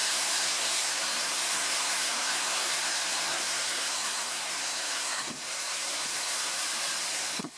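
Strong storm wind blowing through large oak trees: a steady rushing hiss of leaves and branches. Two brief low knocks, one just past halfway and one near the end.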